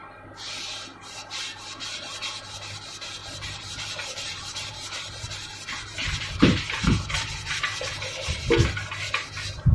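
A hand-held pad rubbing back and forth along the bare metal tubes of a fat-bike frame: a scrubbing hiss of many short strokes, starting about half a second in and getting louder in the second half, with a few dull knocks.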